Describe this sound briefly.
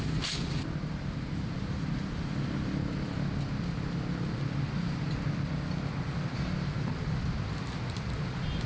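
A bundle of metal swords clinking and clanking as it is handled, in scattered sharp clicks, over a steady low rumble like traffic noise.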